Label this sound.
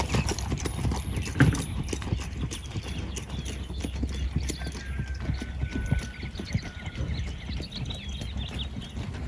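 horse hooves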